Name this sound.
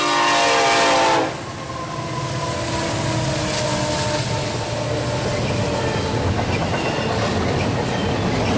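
freight train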